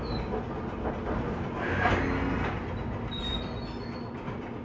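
1928 Canadian Car & Foundry streetcar rolling along the track, heard from inside the car: a steady rumble of wheels on the rails, swelling louder about two seconds in, with faint high wheel squeals near the middle.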